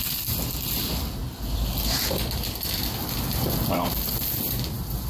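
Microfiber towel rubbed over a car's painted hood, a soft hissing rub as a spray detailer is buffed off.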